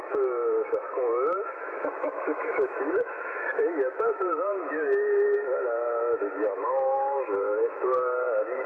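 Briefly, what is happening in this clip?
Single-sideband (USB) voice of a distant CB station received on a Yaesu FT-450 transceiver at 27.275 MHz and heard through its speaker. The speech is continuous, narrow-band and tinny, over steady background hiss.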